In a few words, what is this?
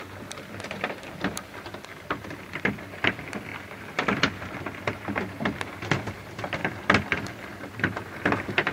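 tapping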